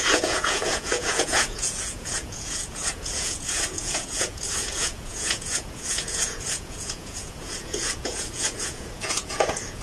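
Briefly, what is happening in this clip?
Boar-bristle shaving brush (Omega 10048) working cream lather onto a four-day stubble: fast, soft scrubbing and swishing strokes against the skin, with a couple of brief pauses.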